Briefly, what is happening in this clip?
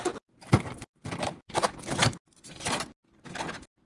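Hands handling plastic food-storage containers and packaging while restocking a fridge: a quick, uneven run of taps, clicks and knocks as containers and lids are set down, with short stretches of rustling.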